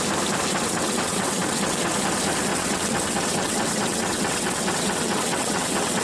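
Shaking table running: its drive head knocks in a fast, steady rhythm, with water hissing as it washes across the riffled deck.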